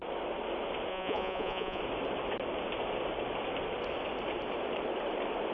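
A large porch fire burning with a steady rushing noise and faint scattered crackles, heard through a doorbell camera's microphone. It starts about a quarter of half a second in.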